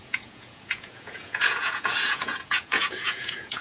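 Backing liner being peeled off double-sided tape along the edge of a paper pouch: a few light ticks, then from about a second and a half in a papery crackle and scratching that stops just before the end.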